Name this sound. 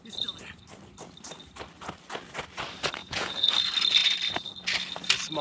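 snow crunching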